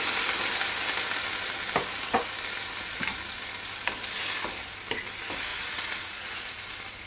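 Water hitting a hot wok of chicken frying in masala, setting off loud sizzling that fades steadily as the pan cools, with a few small clicks and pops through it.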